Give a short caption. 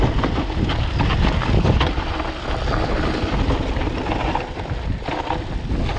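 Canyon Spectral AL 6.0 mountain bike riding down a dusty, rocky trail: tyres crunching over dirt and stones and the bike rattling, with many short knocks. Wind rumbles on the chest-mounted action camera's microphone.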